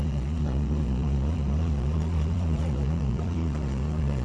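A steady low mechanical drone, like an engine or motor running, holding one even pitch without rising or falling.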